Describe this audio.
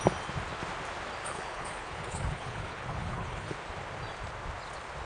Vent a Denia
Denia (Valencian Country) countryside field-recording summer wind.
Sound hunter from Valencia, Spain
field-recording, fire-crackers, trees, summer, countryside, nature, ambiance, pines, ambient, birds, Denia, chicharras, wind, ambience, windy, crickets, mediterranean